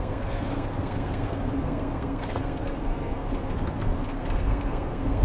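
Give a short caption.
Steady hum inside the cabin of a parked Ford police car, its engine or fan running, with a few faint clicks.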